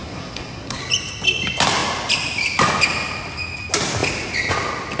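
Badminton rally: rackets striking the shuttlecock with a sharp crack roughly once a second, between them the short squeaks of shoes on the court floor.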